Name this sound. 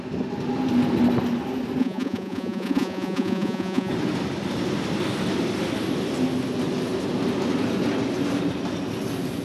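freight train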